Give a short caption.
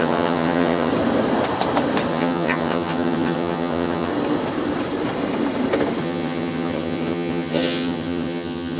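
Miniature steam locomotive running along the track, heard from the driver's seat: a steady hiss of steam with a fast mechanical beat, slowly getting quieter.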